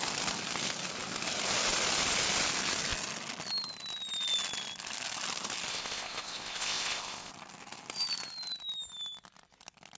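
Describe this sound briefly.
A mass of small Category 1 consumer fireworks going off together.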